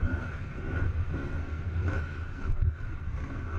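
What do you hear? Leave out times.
Honda CR250R 250cc two-stroke motocross bike ridden hard on a dirt track, its engine revving up and down through corners and straights, over heavy wind rumble on the helmet-camera microphone.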